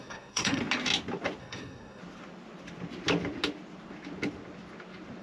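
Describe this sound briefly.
Replacement plastic combustion air fan unit being handled and pressed onto a Truma Combi boiler, with scattered knocks and rubbing.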